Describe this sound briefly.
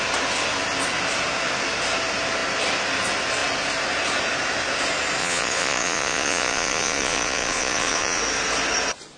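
Automatic cement plastering machine running on its mast.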